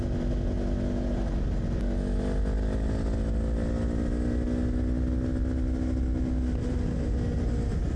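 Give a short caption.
Kawasaki Z400 parallel-twin motorcycle engine pulling under throttle while riding.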